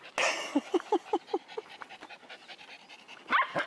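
Small white curly-coated dog panting rapidly at close range, with a sudden loud burst of noise about half a second in, then a run of about five short pitched huffs, and a louder pitched sound near the end.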